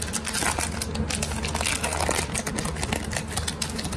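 Trading cards being handled and slid past one another in the hands: a steady run of light clicks and rustles.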